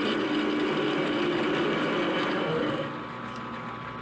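12x36 import lathe running with a 15/16-inch drill in the tailstock chuck boring into a spinning metal sleeve: a steady machine hum with a high, steady tone. The sound drops somewhat about three seconds in.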